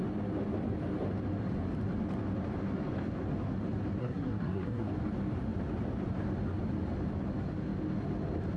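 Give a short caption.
Train running, heard from inside the driver's cab: a steady hum with rail clatter over joints and points.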